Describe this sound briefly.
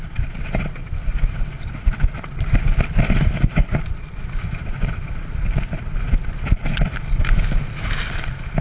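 Mountain bike descending a rough dirt singletrack at speed, heard from a camera riding on the bike or rider: a steady low rumble from the tyres on the ground, with frequent sharp knocks and rattles as the bike hits roots and stones.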